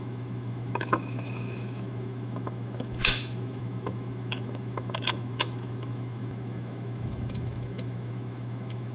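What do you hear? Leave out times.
Metal SKS rifle parts being handled and set down on a wooden workbench: scattered clicks and knocks.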